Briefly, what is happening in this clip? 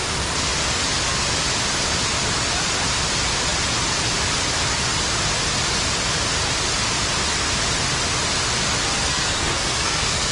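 Waterfall.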